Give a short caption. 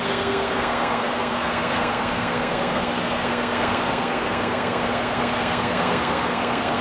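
Steady mechanical hum and whir.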